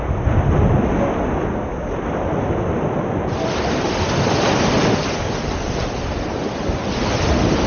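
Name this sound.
ocean waves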